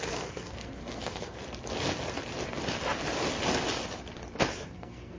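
Plastic mailer bag rustling and crinkling as it is opened and a garment is pulled out of it, with a sharp click near the end.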